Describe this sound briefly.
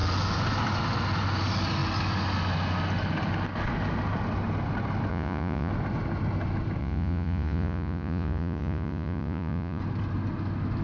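Shantui SD16E crawler bulldozer's diesel engine working under load as the blade pushes soil, a loud, steady low drone.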